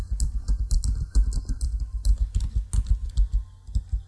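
Typing on a computer keyboard: a quick, uneven run of keystrokes entering a short terminal command.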